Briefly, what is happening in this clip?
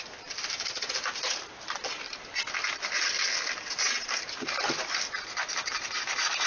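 A knife cutting corrugated cardboard in short, irregular scraping strokes.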